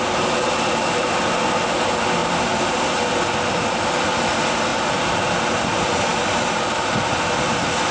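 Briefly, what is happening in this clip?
Jet airliner engine noise in two shots.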